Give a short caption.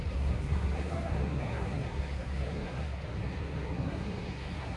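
Indistinct background chatter of people over a steady low rumble.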